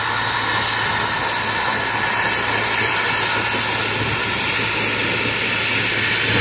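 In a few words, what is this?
jet engine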